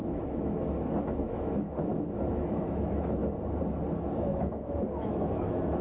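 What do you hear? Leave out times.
Diesel railcar of the 'A-Train' limited express running steadily along the line, heard from on board: a continuous low engine drone mixed with wheel and rail noise.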